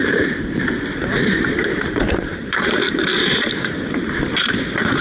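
Inline skate wheels rolling and scraping on a rink surface in roller hockey play, with a few sharp knocks.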